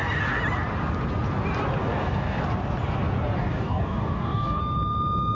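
An emergency vehicle siren winds up about three and a half seconds in and holds a steady wail, over a dense low rumble.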